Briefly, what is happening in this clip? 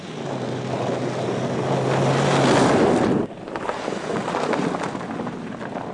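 Mercedes-Benz GLS SUV driving by on a snow-covered road: several swells of tyre and engine noise as it passes.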